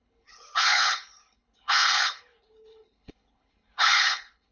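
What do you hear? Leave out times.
Amazon parrot squawking.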